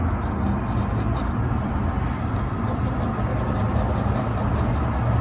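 Graphite pencil shading on drawing paper: continuous strokes of the lead rubbing across the paper.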